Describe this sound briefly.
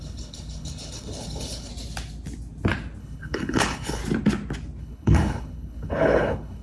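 Cayenne pepper shaken from a spice shaker onto meat.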